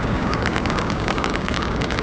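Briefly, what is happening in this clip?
Scattered sharp clicks and knocks, with a bird chirping a quick run of short high notes in the first part.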